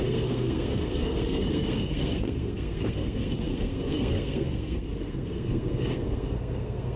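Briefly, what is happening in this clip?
Motorcycle engine running as the bike rides through traffic, with heavy wind rumble on a helmet-mounted microphone.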